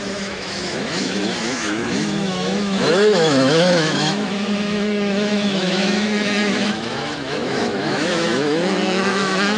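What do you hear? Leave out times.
Several 85cc two-stroke motocross bikes revving hard, their engine notes rising and falling as they race past, over a steady low hum.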